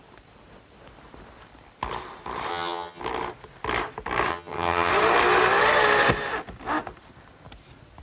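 Power drill driving screws: a few short bursts on the trigger, then one longer run of about a second and a half with the motor's pitch wavering under load, and two brief bursts after it.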